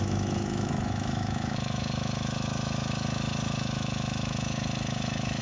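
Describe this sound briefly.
Small four-stroke engine of a Yamakoyo BG435 brush cutter running steadily at idle.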